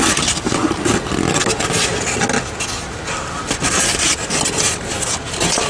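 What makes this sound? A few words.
paper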